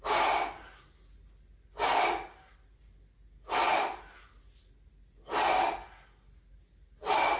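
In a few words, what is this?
breathing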